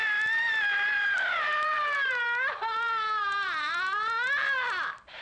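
A high-pitched human voice wailing in long, drawn-out cries with no instruments. The pitch sinks slowly, then quavers rapidly in the later cries, with a short break near the end.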